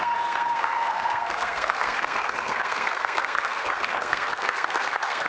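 Audience applauding steadily, many hands clapping at once, with a single held high tone over the clapping during the first second and a half.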